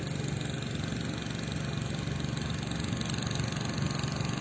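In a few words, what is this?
engine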